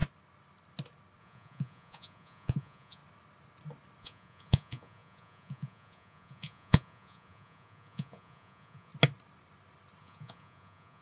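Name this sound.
plastic bricks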